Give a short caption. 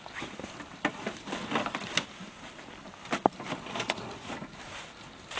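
A small sheet-metal wood stove and its chimney pipe being handled and fitted: scattered metal clinks and knocks.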